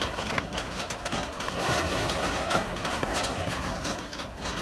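Water from a fire hose hissing onto burning debris, with crackling and snapping throughout; the hiss is loudest in the middle. A steady low rumble runs underneath.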